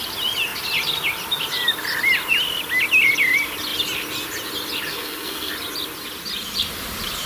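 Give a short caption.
Outdoor ambience of small birds chirping and trilling steadily.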